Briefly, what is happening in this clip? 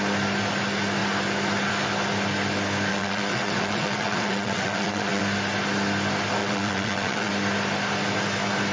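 Samsung Ecobubble front-load washing machine spinning its drum on the spin cycle: a steady motor hum and drum whir.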